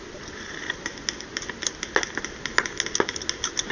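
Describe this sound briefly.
Dry twigs and brush snapping and crackling as someone pushes through scrub.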